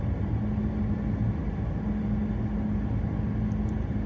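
A car running, heard from inside the cabin: a steady low rumble with a constant hum.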